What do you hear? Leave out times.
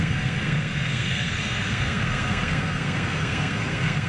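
Honda CBR600RR's inline-four engine running at speed under a heavy rush of wind noise.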